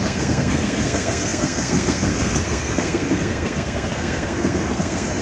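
Freight cars of a BNSF train rolling past: boxcars and lumber-loaded flatcars. Their steel wheels make a steady rumble and clatter on the rails.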